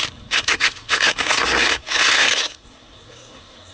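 Wooden pizza peel scraping and knocking against the stone floor of a brick wood-fired oven in several short rasping strokes, stopping a little under three seconds in.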